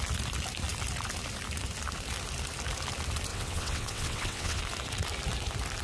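Steady rain falling on pooled floodwater and wet ground: a constant hiss of many small drop ticks over a low rumble.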